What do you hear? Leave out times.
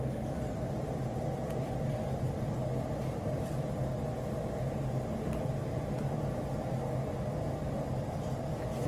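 Steel candy scrapers clinking and scraping on a stainless steel table as boiled sugar candy is worked, over a steady low hum.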